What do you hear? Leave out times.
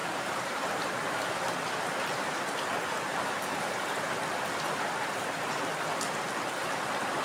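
Heavy rain falling steadily: a dense, even hiss with scattered single drop ticks.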